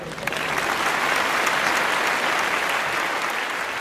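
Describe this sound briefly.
Audience applauding.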